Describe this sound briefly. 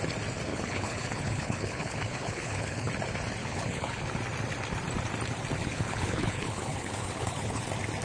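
A jet of water arcing out of a pipe and falling into a pond, giving a steady, unbroken splashing.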